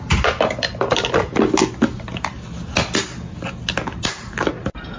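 Food-storage containers with latching lids being handled and packed: an irregular run of sharp clicks and knocks as the containers and their lids bump together.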